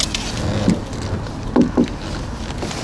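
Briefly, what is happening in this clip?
Steady low rumble of wind and water around a small boat.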